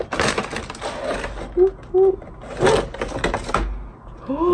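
Clear plastic blister packaging crackling and clicking as it is slid out of a cardboard box, with a few sharp clicks among the rustle. A person hums briefly twice, in the middle and near the end.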